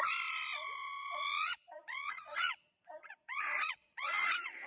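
Coonhounds bawling where they have run a raccoon to its den: one long drawn-out bawl, then a string of shorter barks.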